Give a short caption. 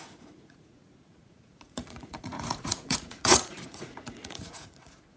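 Stanley knife blade cutting up through an old cork fishing-rod handle, scoring it so the cork can be stripped off the blank: several bouts of crackly scraping with a few sharp clicks, and short pauses between the cuts.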